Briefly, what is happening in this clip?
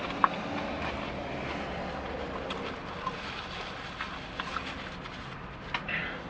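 Steady low hum of a car running, heard inside the cabin, with chewing and a few small clicks of food handling over it.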